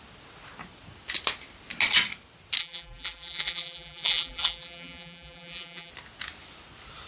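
Handling noise from a sketchbook and a plastic felt-tip marker: a handful of sharp clicks and taps with a brief light rustle, the loudest clicks about two seconds in and again around four and a half seconds.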